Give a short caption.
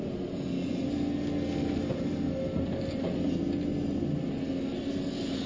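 Caterpillar 320D excavator's six-cylinder diesel engine running under load, its pitch shifting as the hydraulics work the boom, swing and bucket, with a faint whine that rises and falls several times.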